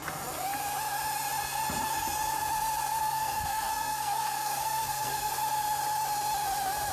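Loud, steady hissing with a high whine, from an O gauge live steam locomotive being readied for a run. The whine rises briefly at the start, then holds steady, and everything cuts off suddenly near the end.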